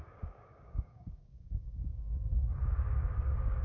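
Slow heartbeat thumps in the soundtrack of a guided space-flight experience. A deep low drone swells in about halfway through and holds.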